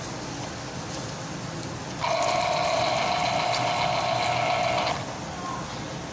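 Small electric citrus juicer's motor running: a low hum, then about two seconds in a louder steady whine that lasts about three seconds and cuts off suddenly.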